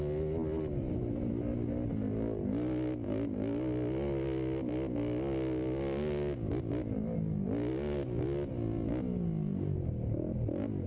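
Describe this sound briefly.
Single-cylinder four-stroke sport quad (ATV) engine, heard close up from a helmet-mounted camera, revving up and falling off again and again as it is ridden hard around a dirt motocross track.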